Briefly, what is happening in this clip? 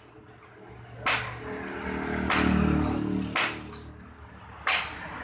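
Hammer blows on a Honda Supra X 125 motorcycle's steel exhaust pipe at the muffler joint, during repair of a leaking exhaust. Sharp knocks come singly and in short runs.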